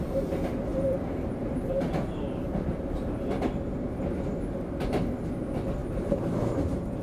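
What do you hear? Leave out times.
Running noise inside a Toei 5300 series subway car under way: a steady rumble with irregular clicks of wheels over rail joints.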